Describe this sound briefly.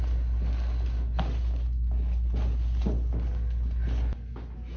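A few short, sharp clicks.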